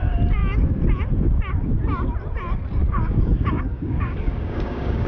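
An animal in a beach colony of seals and sea lions calling over and over, short rising-and-falling calls about twice a second, over a steady low rumble.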